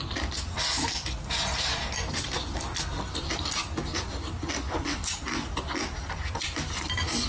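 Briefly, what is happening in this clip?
Close-up eating sounds: chewing of mouthfuls of food, with wooden chopsticks clicking and scraping against a ceramic plate, many small irregular clicks throughout.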